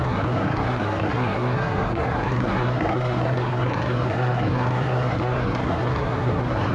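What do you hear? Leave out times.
Loud, steady engine drone and tyre and road noise inside a vehicle cruising at highway speed, with a constant low hum that does not change.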